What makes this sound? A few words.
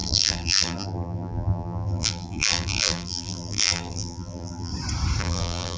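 tape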